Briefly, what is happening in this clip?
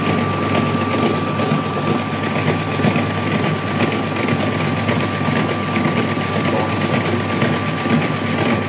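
Brandt washing machine running with a steady motor hum and a thin high whine.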